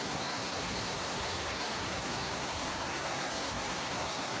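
Steady rush of a small river running over a rocky riffle, with faint high chirps repeating through it.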